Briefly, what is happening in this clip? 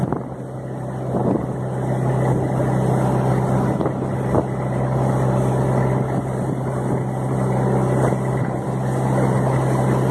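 Engine of a wooden river passenger boat running at a steady cruise, a constant low drone with water rushing along the hull.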